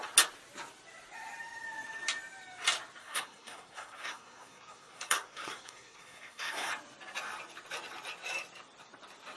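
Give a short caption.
A steel hinge pin being slid, turned and scraped through the knuckles of mild-steel hinge pieces on a steel table, with irregular clicks and metal rubbing.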